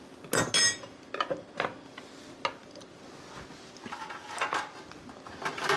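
Metal spoon and kitchen utensils clinking against a plate and metal pans as they are set down and cleared from the counter. Two sharp ringing clinks come just under half a second in, then lighter clicks and a short patch of clatter a few seconds later.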